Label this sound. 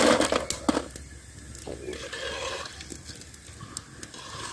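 frying chips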